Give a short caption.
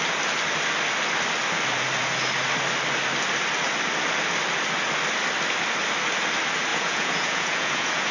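Steady rain falling on dense tropical foliage and a wet paved driveway: an even, unbroken hiss of drops with no let-up.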